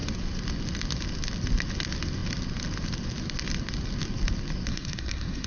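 Fire crackling: a steady low rush of flames with scattered sharp pops. It cuts off suddenly near the end.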